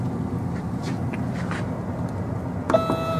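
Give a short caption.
Metallographic sectioning saw's motorised table moving.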